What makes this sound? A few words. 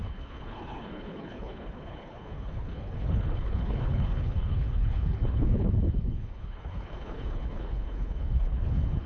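wind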